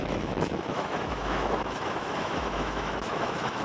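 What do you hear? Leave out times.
Hurricane-force wind blowing hard with driving rain.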